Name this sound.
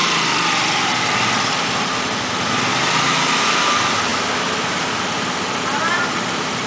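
scooter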